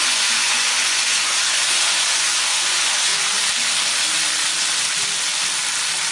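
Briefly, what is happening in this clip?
Water-soaked slices of potato and eggplant frying in hot mustard oil in a kadai: a loud, steady sizzle that starts suddenly as they go into the oil and is stirred with a spatula.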